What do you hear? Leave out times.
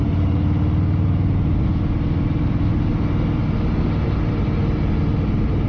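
Harley-Davidson Fat Boy Lo's air-cooled V-twin engine running steadily at low revs, heard from the rider's seat.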